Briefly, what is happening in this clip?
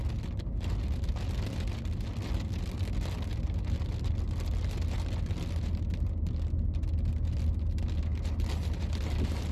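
Heavy rain falling on a car's windshield and roof, heard from inside the moving car. Beneath it runs a steady low rumble of the car on the road, which swells briefly a couple of times.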